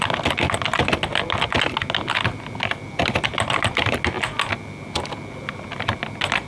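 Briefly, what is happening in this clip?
Typing on a computer keyboard: fast runs of key clicks, broken by a few brief pauses.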